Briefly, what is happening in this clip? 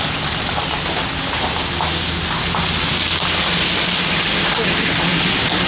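Steady rain falling, a continuous hiss that swells and eases a little, with faint voices and a low hum underneath.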